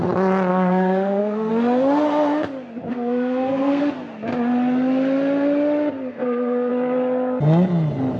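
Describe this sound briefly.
Audi Sport Quattro S1 E2's turbocharged inline five-cylinder rally engine at high revs, in a series of cut clips. First it accelerates hard through the gears, the note climbing and dropping at each upshift.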